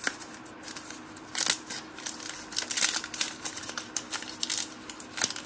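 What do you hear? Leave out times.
A stack of basketball trading cards being handled and sorted by hand: soft, irregular clicks and rustles of card stock sliding and tapping against card stock.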